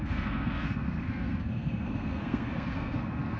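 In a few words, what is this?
drone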